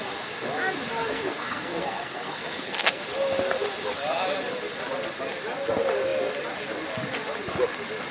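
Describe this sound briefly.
Small industrial tank steam locomotive standing and hissing steam steadily, with a few short knocks and murmured voices over it.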